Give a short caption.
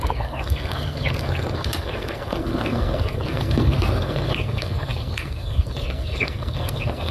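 Birds chirping continually, many short high chirps overlapping.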